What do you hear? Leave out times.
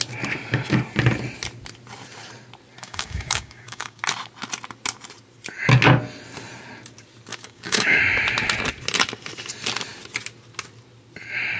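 Foil booster pack wrappers crinkling and being cut open with scissors.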